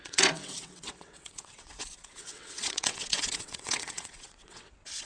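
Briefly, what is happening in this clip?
Small plastic zip-top parts bag crinkling and rustling as it is handled and opened, in bunches of crackle with scattered sharp clicks.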